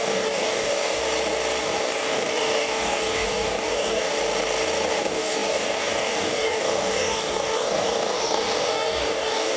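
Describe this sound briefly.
Electric drill driving a plastic reciprocating jigsaw adapter, its wood blade sawing through a thick wooden plank. The drill starts suddenly and runs as a steady high whine, with the rasp of the blade cutting.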